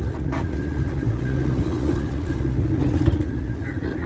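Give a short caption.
Strong wind buffeting the microphone and water rushing along the hull of a sailboat running in gusts of up to 38 knots, a steady loud roar.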